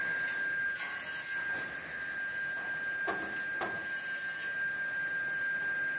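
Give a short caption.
Precision end trim saw running with a steady high whine.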